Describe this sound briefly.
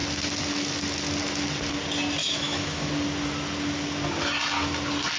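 Ragi dosa frying in oil on a tawa with a steady sizzle.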